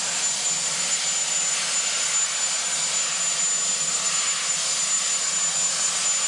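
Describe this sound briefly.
Marine One, a Sikorsky VH-3D Sea King helicopter, running steadily on the ground: a constant dense rush of engine noise with a thin high whine over it.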